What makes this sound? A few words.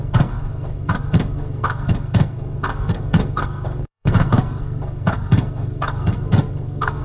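ticking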